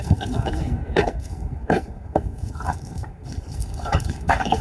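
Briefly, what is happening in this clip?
Stone pestle crushing and grinding food in a stone mortar. It goes as a rough, uneven scraping and pounding, with now and then a sharp knock of stone on stone.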